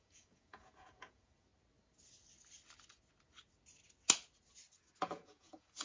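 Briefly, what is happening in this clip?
Hard plastic earbuds and their charging case being handled on a wooden tabletop: scattered sharp clicks and taps, with soft rubbing and sliding between them.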